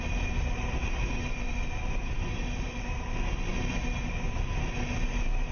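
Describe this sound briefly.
Empty aluminum coal cars of a freight train rolling past: a steady rumble of steel wheels on rail. Thin steady ringing tones run over it.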